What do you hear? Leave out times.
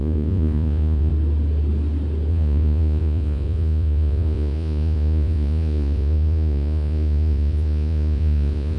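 Steady low engine rumble of a small motorboat under way, with water and wind noise mixed in.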